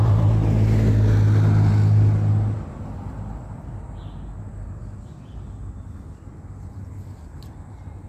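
A motor vehicle's engine hums steadily as it goes by, loudest for the first three seconds and then dropping away suddenly, leaving quiet outdoor ambience with a few faint bird chirps.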